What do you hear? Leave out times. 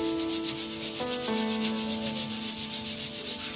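Split urad dal grains being shaken in a metal sieve over a steel plate, a steady rhythmic rasping as the grains slide and rub on the mesh; the coarse, unbroken urad grains left after hand-quern splitting are being sifted out.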